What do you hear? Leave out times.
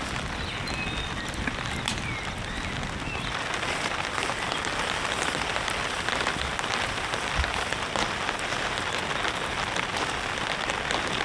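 Rain falling on a tarp overhead, with individual drops ticking.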